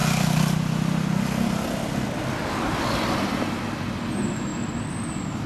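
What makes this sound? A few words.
motorcycle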